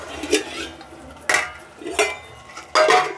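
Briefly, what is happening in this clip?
Stainless steel cookware clanking: a spatula knocks against a steel pot of peas and onions several times.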